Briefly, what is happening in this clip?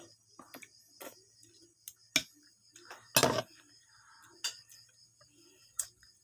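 Eating noises from cooked snails eaten by hand: scattered sharp clicks and clinks of shells and utensils on plates and bowls.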